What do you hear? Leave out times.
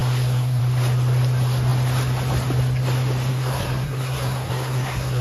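Motorboat engine running steadily at cruising speed, a constant low drone, with the rush of water along the hull and wind on the microphone.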